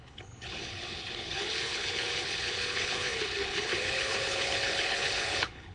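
Cordless drill running with its bit pressed into the bottom of a ceramic pot. The motor whines steadily, its pitch sags briefly under load about midway and recovers, then it stops suddenly near the end. The bit is not getting through the pot.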